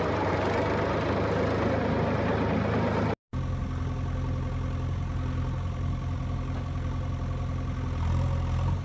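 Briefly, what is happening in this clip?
An engine running steadily and loudly.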